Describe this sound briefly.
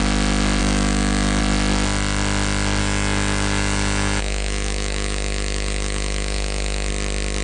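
A steady, loud machine hum with several held tones stacked over a low drone.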